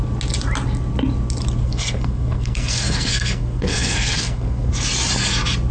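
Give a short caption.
A fork scraping leftover cream and cake crumbs across a cake board in several short strokes, with small clicks of the fork tines and some chewing.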